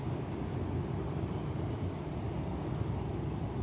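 Steady outdoor ambience: a continuous high, even insect drone, typical of crickets, over a low steady rumble.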